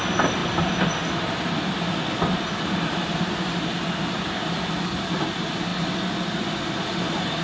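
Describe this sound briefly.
A rake of steam-hauled passenger coaches rolls slowly past.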